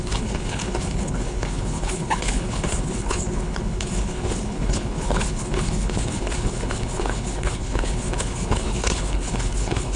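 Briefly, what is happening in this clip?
Trading cards being handled and flipped through one by one, with faint, scattered clicks and slides of card against card over a steady low hum.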